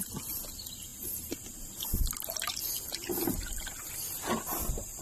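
Water splashing and dripping as a giant snakehead is lowered over the side of a boat for release, with three dull thumps about a second and a half apart.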